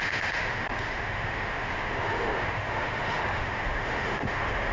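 Steady wind and handling noise on a head-mounted action camera's microphone, with a quick run of even clicks at the very start and a few single knocks near the end.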